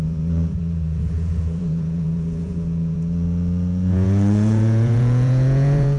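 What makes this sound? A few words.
motorcycle engine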